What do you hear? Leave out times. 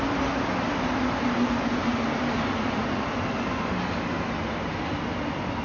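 A rubber-tyred Montreal metro train running into the station: a loud, steady rumble with a motor whine that falls slowly in pitch as the train slows along the platform.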